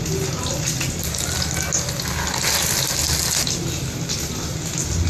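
Egg-coated chicken shami kebab patties frying in hot cooking oil on a low flame, with a steady sizzle that swells for about a second midway.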